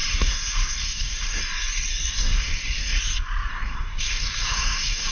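Aerosol spray-paint can hissing as white paint is sprayed onto rusty metal. It goes in three sprays: a long one, a short break about three seconds in, a second spray, another short break, then spraying again near the end. Underneath is a low rumble.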